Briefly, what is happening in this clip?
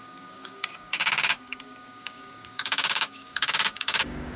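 Hand tool work taking apart a wooden reed organ case: three short bursts of very rapid clicking, like a ratchet screwdriver turning screws.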